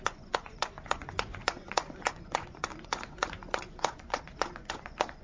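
Steady rhythmic hand clapping, sharp claps about three and a half times a second keeping an even beat.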